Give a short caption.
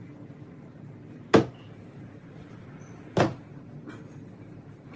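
A plastic laundry-detergent jug, used as a hand weight, set down on a wooden floor at each repetition.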